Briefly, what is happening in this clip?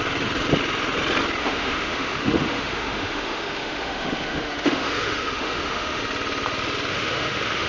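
Honda CBR 250 motorcycle engine running at low speed on a rough dirt trail, its pitch rising and falling with the throttle.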